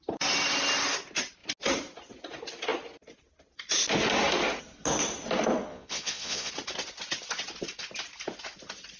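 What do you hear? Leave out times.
Kitchen cabinet fitting work: a string of short bursts of knocks and clatter from wooden units and doors being handled, with cuts between them.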